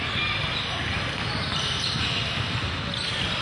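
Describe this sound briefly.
A basketball being dribbled and sneakers squeaking on a hardwood court during a game in a large gym, over the voices of players and spectators. Short high squeaks come now and then.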